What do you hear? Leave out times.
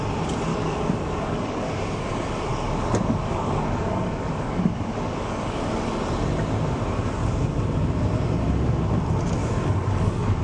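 Steady road noise of a car driving in slow, dense highway traffic, heard from inside the cabin: a low rumble of tyres and engine, with a couple of brief clicks.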